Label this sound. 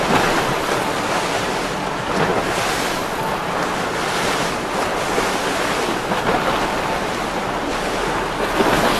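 wind and waves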